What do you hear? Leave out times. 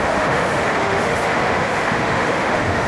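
Red electric multiple unit passing through a station.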